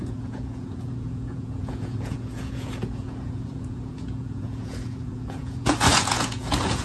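Sneakers being handled: faint rustles and clicks over a steady low hum, then about six seconds in a louder burst of rustling and knocks as a shoe is tossed down toward its box.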